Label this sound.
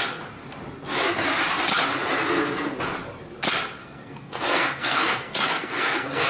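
airsoft pistol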